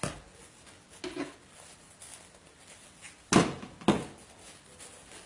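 Ribbon being wrapped around a wire wreath frame by hand: a few short rustles and taps, the loudest about three and a half seconds in, with another half a second later.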